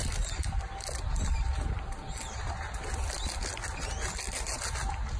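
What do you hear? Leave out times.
Irregular rustling and clicking of clothing and phone handling as a person walks carrying a small dog, over a steady low rumble.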